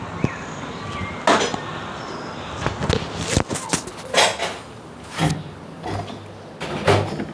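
Irregular knocks and clatters of handling at a front-loading washing machine, the loudest about a second and a half and three and a half seconds in, with the last bump near the end as its detergent drawer slides open.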